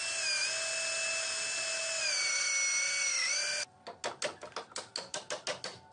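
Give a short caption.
Cordless drill boring through green bamboo poles, its motor whine dipping and recovering in pitch as it bites, in two long runs. Between and after the runs come series of rapid, evenly spaced knocks.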